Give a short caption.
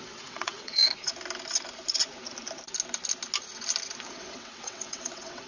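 Sped-up workshop sound of bolts and hand tools clicking and clinking against the aluminium oil pan of an old BMW motorcycle engine as the pan is bolted on.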